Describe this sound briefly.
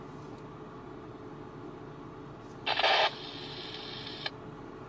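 Steady low rumble of a car heard from inside the cabin.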